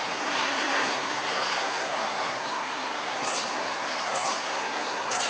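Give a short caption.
Steady hiss of distant city traffic, with many short, high, falling chirps scattered throughout.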